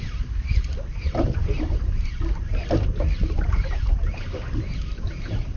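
Water lapping and slapping irregularly against a small wooden boat's hull, over a steady low rumble of wind and sea.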